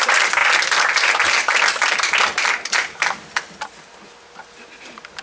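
Audience applauding, the clapping dense at first and dying away to a few scattered claps about two and a half to three and a half seconds in.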